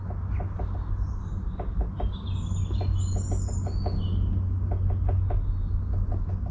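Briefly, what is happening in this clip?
Small birds chirping and singing in repeated short high phrases over a steady low rumble.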